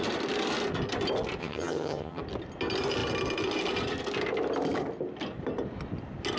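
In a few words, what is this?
mechanical clatter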